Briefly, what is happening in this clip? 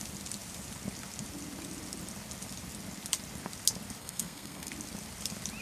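Wood campfire crackling: irregular sharp snaps and pops from the burning sticks over a faint steady background.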